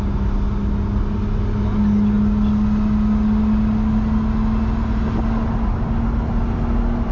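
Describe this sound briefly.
Supercharged Toyota Altezza's 1G-FE inline-six pulling on the road, heard from inside the cabin.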